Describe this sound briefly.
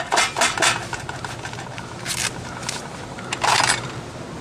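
Steel Allen wrenches clinking and rattling in a metal tin as they are set down and sorted through: a series of irregular sharp clinks mixed with short rustles.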